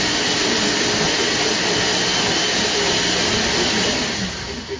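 Countertop blender running steadily on the seasoning mix, then winding down about four seconds in.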